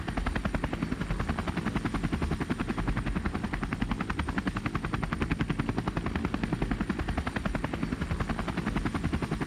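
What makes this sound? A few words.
drone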